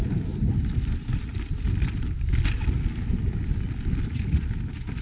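Mountain bike rolling fast down a dirt and dry-leaf trail: a steady low rumble of tyre and wind noise on the camera's microphone, with scattered clicks and rattles from the bike over the ground.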